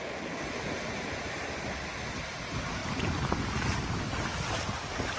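Atlantic surf breaking and washing up over a shallow sandy beach, with wind buffeting the microphone and growing gustier about halfway through.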